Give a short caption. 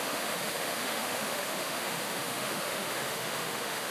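Steady rushing of water pumped in a thin, fast sheet up the padded ramp of a sheet-wave surf simulator.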